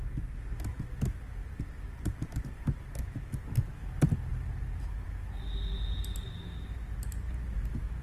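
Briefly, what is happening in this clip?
Typing on a computer keyboard: irregular key clicks at an uneven pace, with short pauses between bursts of keystrokes.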